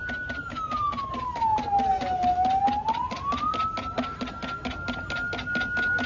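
A vehicle siren wailing slowly: one tone holds high, falls over a couple of seconds, climbs back and holds high again. Under it, quick even clicking from a spoon stirring juice in a plastic jug.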